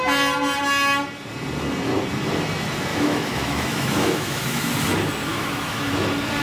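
Semi-truck air horns blowing a multi-note chord that cuts off about a second in, then truck and street noise, with a low horn tone coming back near the end.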